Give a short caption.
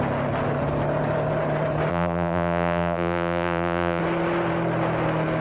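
Sport motorcycle engine running steadily under way.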